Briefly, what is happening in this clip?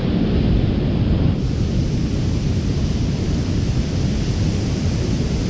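Strong wind buffeting the microphone over the steady roar of heavy storm surf breaking on the shore.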